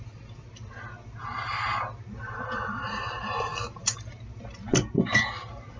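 Sips slurped from a mug: two drawn-out sips of about a second each, followed by two sharp clicks near the end.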